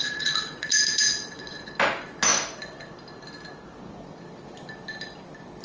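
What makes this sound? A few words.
glass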